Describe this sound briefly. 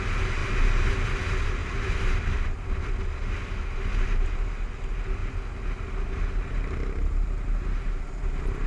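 Kawasaki KLR 650's single-cylinder engine running steadily while riding, with wind rumble on the helmet microphone.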